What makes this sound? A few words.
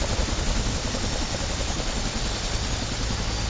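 helicopter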